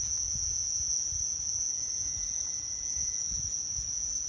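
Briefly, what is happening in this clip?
Crickets trilling in a steady, unbroken high-pitched chorus, with a few soft low rumbles and a couple of faint clicks.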